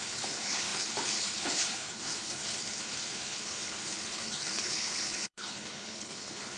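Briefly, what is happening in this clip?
Paneer and masala filling sizzling in oil in a nonstick frying pan while a wooden spatula stirs it, with a soft scrape of the spatula on the pan now and then.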